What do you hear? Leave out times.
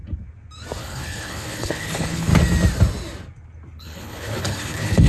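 Cordless drill running into the wall in two long runs, each winding up in pitch as it starts.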